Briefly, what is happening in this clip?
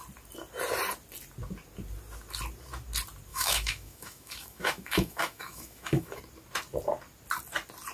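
Close-miked chewing of rice and dal eaten by hand.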